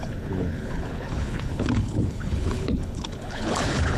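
Boat engine running with a steady low rumble while water splashes and sloshes against the hull. A few sharp knocks about two to three seconds in.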